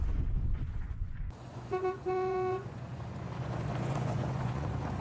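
A deep rumbling whoosh that cuts off about one and a half seconds in, then a car horn honking twice, a short toot followed by a longer one, over a low steady hum.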